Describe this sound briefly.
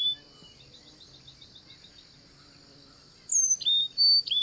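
Songbirds calling.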